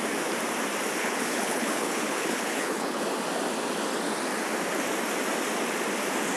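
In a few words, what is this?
river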